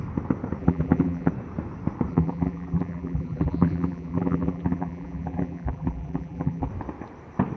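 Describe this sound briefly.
Many fireworks going off without a break: a dense run of overlapping booms and sharp pops, one on top of another.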